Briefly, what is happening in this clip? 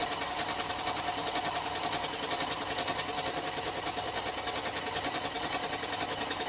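Small T. E. Haynes-design model steam engine running steadily with a fast, even beat.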